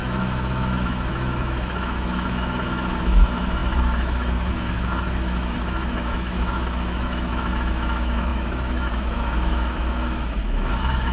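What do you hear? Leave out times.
Kawasaki JS550 stand-up jet ski's two-stroke twin-cylinder engine running under way, with the rush of water from the hull and jet.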